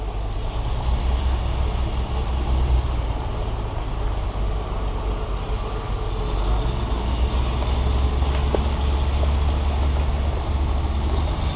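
Diesel multiple unit's engines running with a steady low drone as the train stands at the platform.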